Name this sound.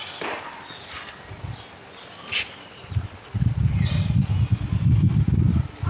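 birds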